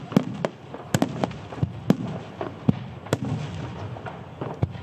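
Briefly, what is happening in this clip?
Japanese starmine fireworks, shells launching and bursting in rapid succession.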